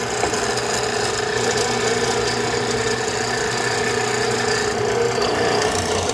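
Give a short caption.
Benchtop hollow-chisel mortiser running steadily, its motor humming as the square chisel and auger bit bore a quarter-inch square mortise into a wooden frame rail.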